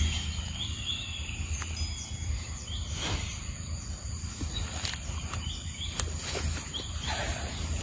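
Outdoor ambience: a steady high insect drone over a constant low rumble, with a few scattered short clicks and rustles.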